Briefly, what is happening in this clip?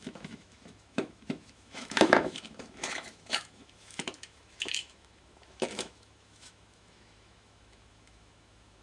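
An RCD's plastic housing and small internal parts being pried and pulled apart by hand.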